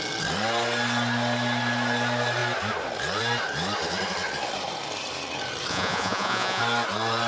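Backpack leaf blower's gas engine throttled up about half a second in and held at high speed, then let off and revved up again several times in quick succession.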